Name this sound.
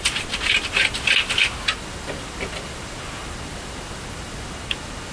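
clicks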